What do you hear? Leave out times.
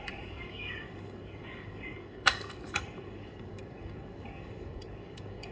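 Handling noise.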